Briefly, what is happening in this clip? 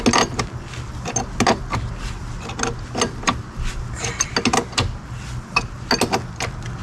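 Irregular metallic clicks and clinks, many in quick runs, from hand tools working at a Cat 247 skid steer's track undercarriage as the track is being tightened.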